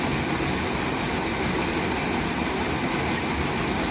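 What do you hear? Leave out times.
Belt-driven peanut sheller (groundnut decorticator) running steadily, powered by a stationary flywheel engine, with the rattle of shelled peanuts pouring down the chutes onto a shaking mesh sieve.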